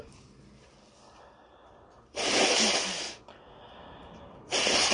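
A person blowing their nose into a paper tissue: two forceful blows about a second each, then a short final puff.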